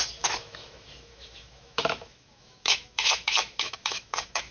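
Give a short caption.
Sliced salad vegetables tipped from small bowls into a plastic basin.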